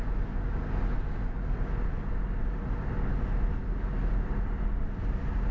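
Mustang GT's V8 cruising in sixth gear with the driver's window down: a steady rush of wind and road noise with a low hum underneath and almost no exhaust note from the Corsa Extreme cat-back.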